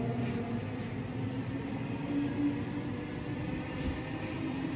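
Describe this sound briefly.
Sydney Trains double-deck electric train leaving an underground station platform.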